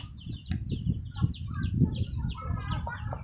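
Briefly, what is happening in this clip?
A metal spoon stirring and beating duck eggs into minced pork and fish paste in a ceramic bowl, with many sharp clinks of spoon against the bowl and wet mixing. Chickens cluck in the background.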